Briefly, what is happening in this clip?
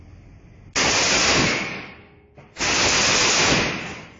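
Submachine gun fired in short full-auto bursts.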